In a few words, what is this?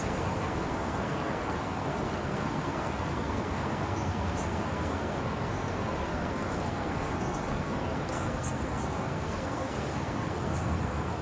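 ambient recording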